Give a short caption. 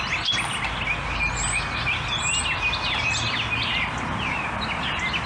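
Backyard songbirds chirping and trilling steadily, with a few short sharp snaps standing out.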